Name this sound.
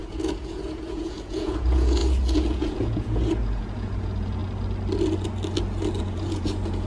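knife cutting pumpkin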